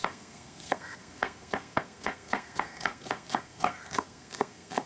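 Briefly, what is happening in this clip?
Kitchen knife chopping onions on a wooden cutting board.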